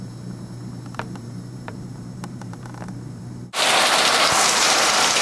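A low steady hum with a few faint ticks, then about three and a half seconds in heavy rain comes in abruptly, a loud steady hiss of rain pouring down.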